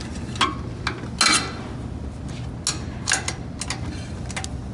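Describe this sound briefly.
Steel wrenches clicking and clinking against bolts and the aluminium carriage frame of an Innova longarm quilting machine as bolts inside the carriage are loosened. Irregular sharp clicks.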